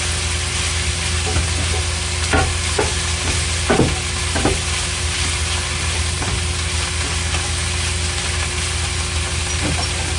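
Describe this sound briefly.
Beef and broccoli sizzling in a frying pan while a wooden spatula stirs and scrapes through them.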